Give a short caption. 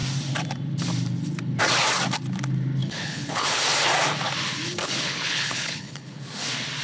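Hands scooping, squeezing and crumbling coarse dry gritty sand in a plastic tub, letting it pour back down.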